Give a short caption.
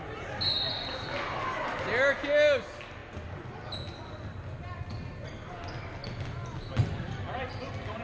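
Youth basketball game in a large gymnasium: a basketball bouncing on the hardwood court, short high sneaker squeaks, and players and spectators calling out, all echoing in the hall.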